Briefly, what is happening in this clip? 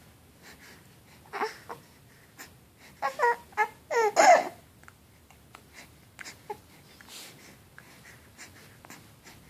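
Eight-week-old baby cooing in short, separate vocal sounds.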